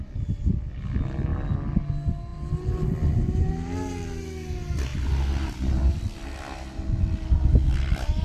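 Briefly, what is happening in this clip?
ALZRC N-Fury T7 electric RC helicopter in 3D flight.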